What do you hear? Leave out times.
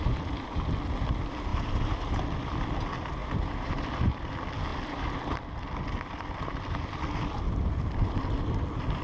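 Mountain bike riding over a dirt and gravel track: tyre rumble and the rattle of the bike, with wind buffeting the microphone, getting louder through the stretch.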